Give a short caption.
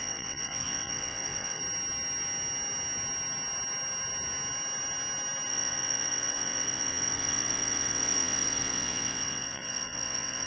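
Electric motor and propeller of an FPV model glider running at steady high power during the climb: a loud, high-pitched whine over wind rush, through the onboard camera's microphone.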